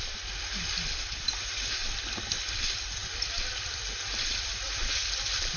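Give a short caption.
Steady rush of canyon river water, with sloshing and splashing as people wade through it. Faint voices now and then.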